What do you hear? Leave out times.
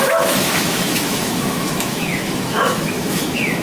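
An animal barking in short calls.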